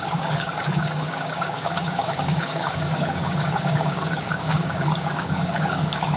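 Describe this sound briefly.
Gongura chicken curry simmering in an aluminium pot on a gas stove: steady bubbling with scattered faint pops over a low steady hum.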